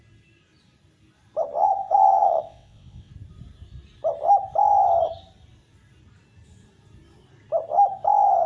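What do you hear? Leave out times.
Spotted dove (derkuku) cooing its territorial call.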